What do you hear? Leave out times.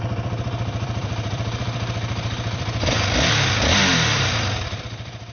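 Yamaha Raptor 700R ATV's single-cylinder four-stroke engine running just after starting.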